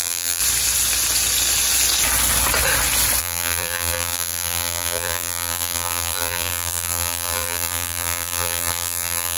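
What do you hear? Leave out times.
Steady sizzle of a T-bone steak frying in foaming butter with garlic cloves in a skillet. A utensil moves through the pan, basting, and gives scattered clicks and taps against the pan.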